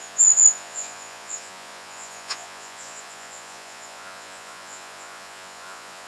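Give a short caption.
Long-tailed tit of the white-headed Hokkaido race (shima-enaga) calling. The calls are thin, very high, short notes, scattered and in several louder bunches.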